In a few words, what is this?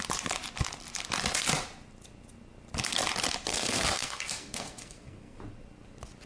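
card pack wrapper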